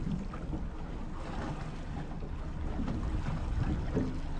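Wind buffeting the microphone aboard a small boat at sea, over a steady low rumble and the wash of the sea.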